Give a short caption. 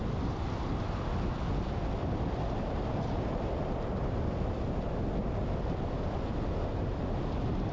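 Steady road noise of a car driving along a highway: tyre rumble and wind rushing over the microphone, unchanging throughout.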